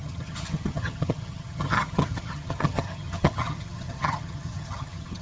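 Hoofbeats of a horse moving around a sand arena: a run of soft, uneven thuds on the sand footing.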